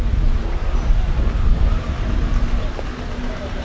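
A steady low rumble with indistinct voices of people nearby.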